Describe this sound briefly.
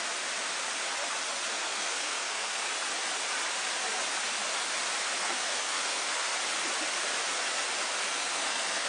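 Waterfall falling through a hole in a rock overhang into a pool: a steady rush of falling water, growing slightly louder.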